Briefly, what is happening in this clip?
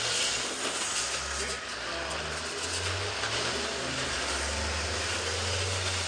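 Large school-bus engines running and revving in uneven surges as the derby buses manoeuvre. A background of voices runs under the engines.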